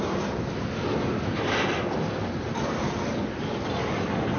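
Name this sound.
freight train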